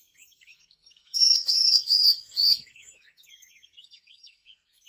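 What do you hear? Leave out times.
Looped bird-lure recording of small forest songbirds (cigun, cipar and ciblek, the bar-winged prinia).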